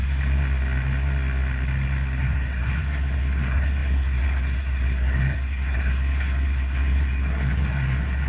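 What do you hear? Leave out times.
Snowmobile engine running steadily at cruising speed while travelling along a snow trail.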